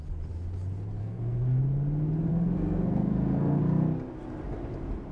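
2017 Chevrolet SS's 6.2-litre LS3 V8 accelerating, heard from inside the cabin: the engine note climbs steadily for about four seconds, then drops away.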